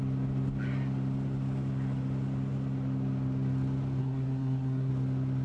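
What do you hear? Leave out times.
Outboard motor of a small fishing boat running at steady cruising speed, an even low drone.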